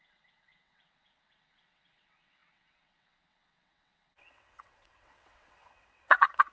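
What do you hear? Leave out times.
Turkey yelping.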